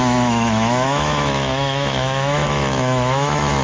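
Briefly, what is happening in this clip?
A power tiller's engine running while it churns a flooded field.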